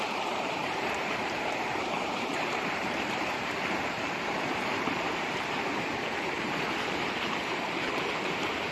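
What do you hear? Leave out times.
A fast-flowing shallow river rushes steadily.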